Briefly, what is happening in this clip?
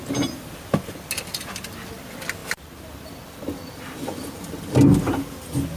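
Threaded-rod bushing press being tightened through a long socket extension, with scattered mechanical clicks and creaks as a new rubber bushing is drawn into the Dana 30 axle's upper control-arm mount.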